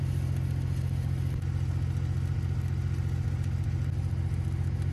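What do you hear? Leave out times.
Engine of a truck-mounted welding rig running steadily with a low hum, and a stick-welding arc hissing and crackling.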